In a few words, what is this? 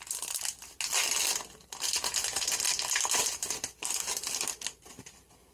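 card pack wrapper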